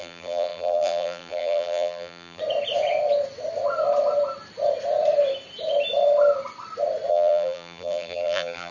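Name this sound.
dove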